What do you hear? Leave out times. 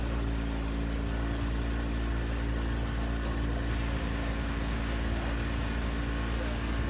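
Motor of a small tour boat running steadily, heard from on board.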